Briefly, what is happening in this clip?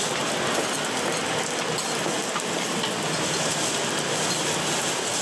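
Steady sizzling of dough and oil frying on a griddle, with a low hum under it and scattered light clicks.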